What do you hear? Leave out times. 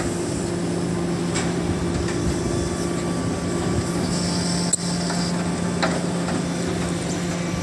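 Hydraulic grapple log loader running with a steady motor hum while it moves logs.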